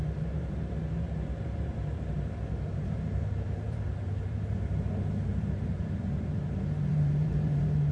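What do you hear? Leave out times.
Inside a Pesa Link (class 632) diesel multiple unit under way: a steady diesel drone and rail rumble. The engine's low hum shifts in pitch now and then.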